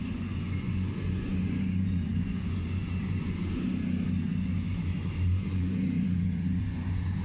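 CrossCountry Class 221 Super Voyager diesel multiple unit pulling away from the platform, its underfloor diesel engines running under load with a steady low drone and a thin high whine, easing slightly near the end as it moves off.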